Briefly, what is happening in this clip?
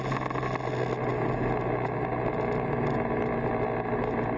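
1979 Kawasaki Invader 440 snowmobile's two-stroke engine running under way. It holds a steady note, and its pitch rises and falls with the throttle a few times.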